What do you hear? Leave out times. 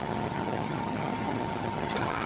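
Tennis balls being struck by rackets and bouncing on an indoor hard court: a handful of sharp pops.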